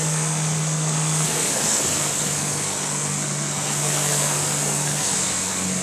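Concept2 rowing machine's air-resistance flywheel whooshing continuously, swelling and easing with each stroke as the rower pulls at a steady pace.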